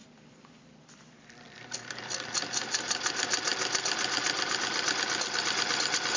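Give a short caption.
93-year-old Singer 128K sewing machine stitching a seam.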